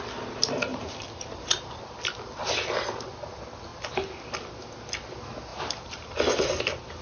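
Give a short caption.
Close-up chewing and biting of pork and rice eaten by hand, a steady run of wet smacks and crunchy clicks.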